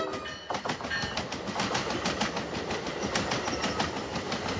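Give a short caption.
NJ Transit Multilevel commuter train's horn sounds three blasts, two longer ones with a short one between.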